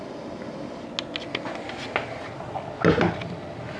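Handling noises from a sealed cardboard hockey-card box: scattered light clicks and taps, then two sharp knocks close together about two and a half seconds in, as the box is set down on a table.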